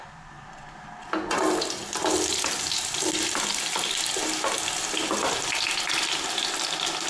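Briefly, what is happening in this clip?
Chopped onions sizzling in hot cooking oil in a pot, loud and steady.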